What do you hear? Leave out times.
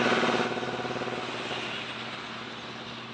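A motor vehicle's engine running close by.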